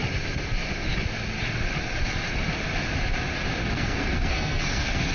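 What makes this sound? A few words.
wind noise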